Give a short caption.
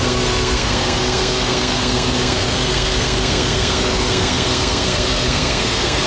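Steady rushing noise with a faint steady hum, from a tractor running a grain cart's auger while it unloads soybeans into a semi trailer.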